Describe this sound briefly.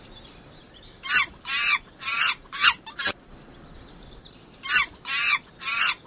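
A bird calling.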